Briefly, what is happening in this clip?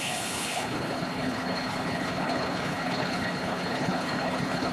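Century-old double-bladed circular sawmill running with a steady machine hum.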